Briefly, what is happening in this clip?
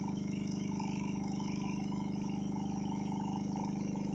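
Pumpboat engine running steadily at cruising speed, a constant droning hum, with water hissing past the hull.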